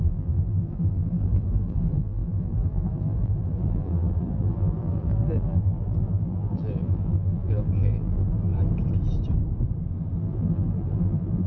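Car engine and road noise heard from inside the cabin while driving slowly: a steady low rumble. Faint voices and a few brief street sounds come through in the middle.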